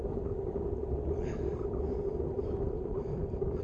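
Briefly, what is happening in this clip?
Steady rumble of wind and road noise on a bike-mounted action camera during a road bicycle ride at about 25 km/h.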